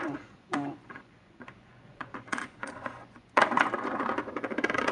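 A die rolled onto a wooden floor, clattering in a quick run of small clicks that starts suddenly about three and a half seconds in. Lighter scattered clicks come before it.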